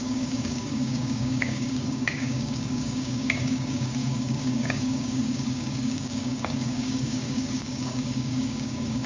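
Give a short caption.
Sliced onions and green bell pepper sizzling in a nonstick frying pan while a wooden spatula stirs them, with occasional short taps and scrapes of the spatula on the pan. A steady low hum runs underneath.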